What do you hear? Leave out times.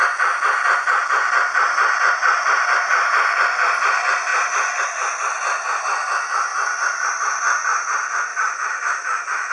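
Hornby OO gauge model train wagons rolling on the track, heard close up.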